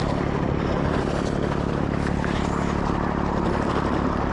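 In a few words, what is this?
mechanical hum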